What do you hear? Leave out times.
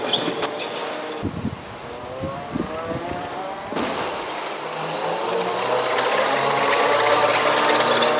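Vectrix Maxi-Scooter's electric drive motor whining as the scooter moves, its pitch gliding up and down with speed.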